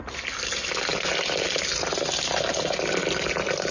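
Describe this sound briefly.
Vegetable broth poured from a jug into a Thermomix's stainless steel mixing bowl onto risotto rice: a steady splashing pour that starts a moment in.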